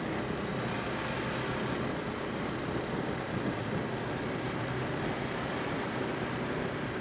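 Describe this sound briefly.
A motorbike riding in town traffic: its engine runs at a steady low note under wind and road noise.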